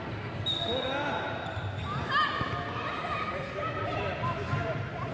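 Children's voices calling out across an echoing sports hall, with a football being kicked and bouncing on the wooden court floor.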